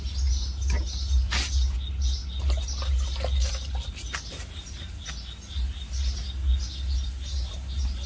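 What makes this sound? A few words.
bird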